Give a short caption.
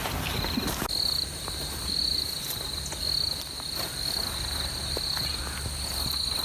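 Insects chirping outdoors.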